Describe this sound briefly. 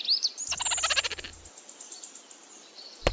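Birds chirping and trilling.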